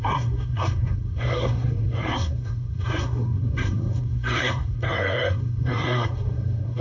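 Pug puppy whining and whimpering in a run of short, high calls that rise and fall in pitch, with a low steady hum underneath.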